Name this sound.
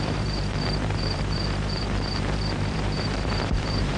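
cricket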